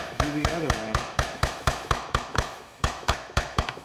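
Small ball-peen hammer tapping rapidly on an ABS pump housing, sharp metallic knocks about four a second with a short pause near three seconds in, to knock loose a section held on only by O-rings.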